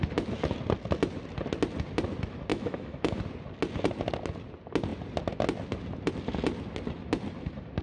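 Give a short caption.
A 30 mm, 147-shot consumer fireworks cake (Extreme Fireworks Bonneville) firing without pause.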